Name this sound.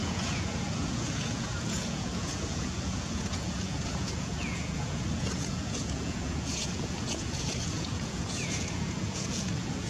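ambient noise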